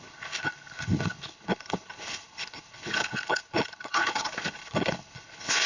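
Handling noise from a phone held in the hand: scattered rubs and knocks on the microphone, with a low thud about a second in and a louder scrape about four seconds in.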